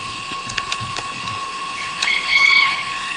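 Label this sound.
animal call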